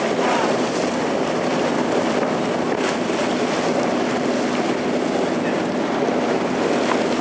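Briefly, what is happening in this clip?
Small open motorboat under way: its engine runs with a steady hum while the hull pushes through choppy water, spray rushing along the side with a few louder splashes, and wind buffeting the microphone.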